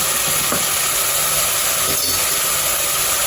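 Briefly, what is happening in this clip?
Finely chopped onions sizzling in hot ghee in a pressure cooker, stirred with a wooden spatula that taps and scrapes the pot a few times.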